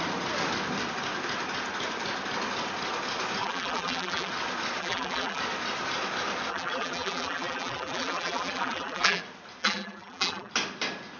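Tractor engine running steadily. About nine seconds in the running noise drops away, and five sharp metal clanks follow as the drive shaft is fitted to the tractor's power take-off.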